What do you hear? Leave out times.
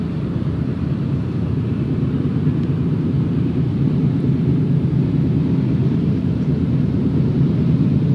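Lead diesel locomotives of a loaded Union Pacific coal train, GE C45ACCTE (ES44AC) units, running under power as the train approaches: a steady low engine drone that grows gradually louder throughout.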